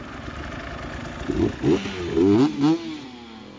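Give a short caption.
Enduro dirt bike engines revving hard in repeated short bursts, the pitch rising and falling with each blip of the throttle, as the bikes fight for grip in deep mud.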